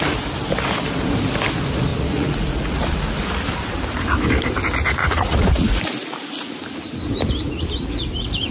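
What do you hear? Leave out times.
Rustling and brushing in long grass as dogs sniff around in it.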